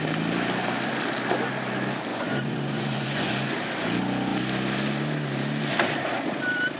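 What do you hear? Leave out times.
Land Rover Defender's diesel engine revving up and down in several bursts under load as it crawls over rough ground.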